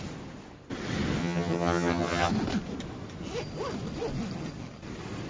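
A zipper being pulled in several strokes: one longer pull rising and falling in pitch a little after half a second in, then a few shorter pulls.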